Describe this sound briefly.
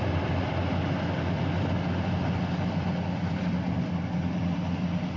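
Yanmar rice combine harvester running steadily as it cuts and threshes, its diesel engine hum under a dense mechanical clatter, getting gradually quieter as the machine moves away.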